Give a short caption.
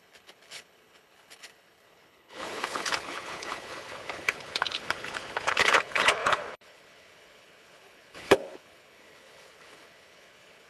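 Car tyre rolling slowly onto inflatable plastic soccer balls on asphalt.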